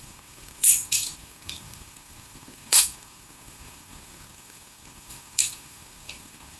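Small plastic Lego bricks being pressed and snapped together by hand: a few sharp, separate clicks, the loudest about half a second in and again about two and a half seconds in, with fainter ticks between.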